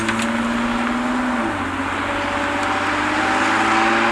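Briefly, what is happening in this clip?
Nissan Fairlady Z (Z34) with an HKS LEGAMAX Premium muffler, its 3.7-litre V6 exhaust note pulling away under acceleration.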